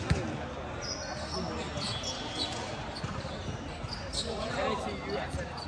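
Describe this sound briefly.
Players' voices calling and chatting in a large reverberant sports hall, with scattered sharp ball thumps and bounces on a hard court floor.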